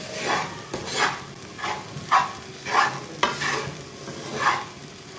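A wooden spatula scrapes and stirs a dry semolina, chicken and vegetable mixture around a non-stick frying pan, in regular strokes about one and a half a second, over a faint sizzle. The semolina is being roasted to cook off its raw taste.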